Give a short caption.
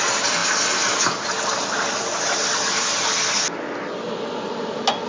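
Everlast air plasma cutter firing on a Langmuir Crossfire Pro CNC plasma table, cutting steel plate.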